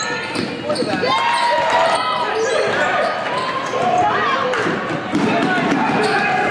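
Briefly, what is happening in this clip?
Basketball game noise in a large gym: the ball bouncing, sneakers giving short high squeaks on the hardwood court, and crowd and players shouting over one another.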